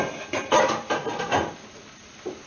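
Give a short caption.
Vegetables sizzling quietly in a frying pan with a little water.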